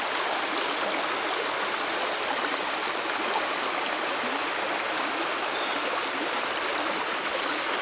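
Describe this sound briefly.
Shallow rocky stream running over mossy stones: a steady, even rush of water.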